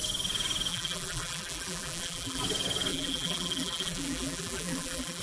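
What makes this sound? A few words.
insect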